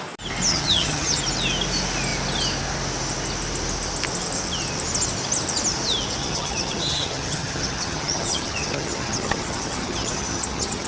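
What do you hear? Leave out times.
A small stream rushing steadily over stones.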